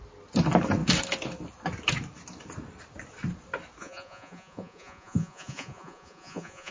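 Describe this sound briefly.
Kittens scuffling on wooden decking.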